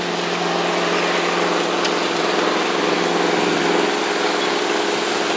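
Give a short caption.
Diesel engines of two Massey Ferguson four-wheel-drive tractors running steadily under load as they pull a 20-bottom plow through the soil.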